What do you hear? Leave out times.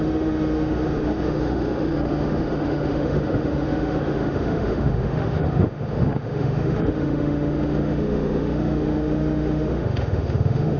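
Motorcycle engine running steadily as it is ridden.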